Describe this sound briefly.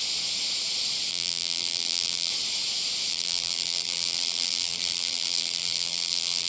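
A chorus of cicadas: a steady, high-pitched hiss.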